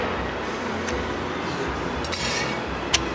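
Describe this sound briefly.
Metal chopsticks clinking and scraping against the bottom of a stainless steel bowl while picking fish cake out of noodle broth.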